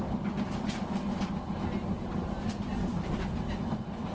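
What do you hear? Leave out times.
Heard inside the carriage, a Budapest HÉV suburban train runs at speed with a steady rumble of wheels on the rails and the clickety-clack of rail joints.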